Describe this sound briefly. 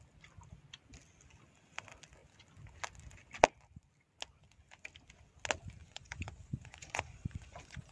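A person eating grilled squid: irregular chewing and lip-smacking clicks, with small knocks as pieces are picked from the dish.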